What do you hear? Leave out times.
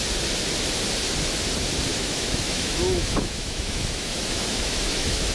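Water pouring over a concrete dam spillway, a steady loud rush of falling water, with wind rumbling on the microphone.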